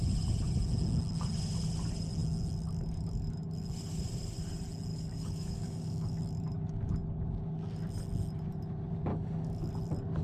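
Small boat's outboard motor running steadily with a low hum, with a high-pitched steady whine over it that cuts off about six seconds in, and a single sharp click near the end.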